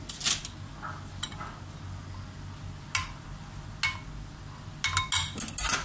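Metal spoon clinking against a porcelain bowl of syrup: a few separate light clinks, then a quick run of louder clinks near the end.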